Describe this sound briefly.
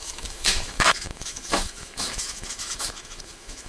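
Stampin' Blends alcohol markers handled and drawn over stamped cardstock: faint scratching of marker strokes, broken by a dozen or so sharp, separate clicks and taps of the markers and their caps.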